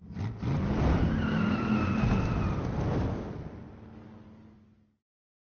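A car engine revving with a high tyre squeal over it, loud for about three seconds and then fading out over the next two.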